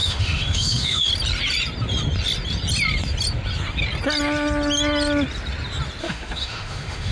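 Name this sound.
gulls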